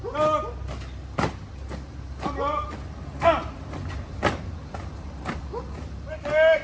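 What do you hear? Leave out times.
A large group of people walking and jogging past on a street.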